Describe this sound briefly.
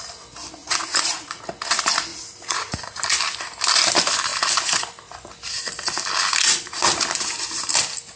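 Work gloves rustling and a Leatherman multi-tool's steel pliers clicking and scraping as they work at the head of a Spider security wrap. The noises come as irregular scrapes with a few sharp clicks, and no alarm tone sounds.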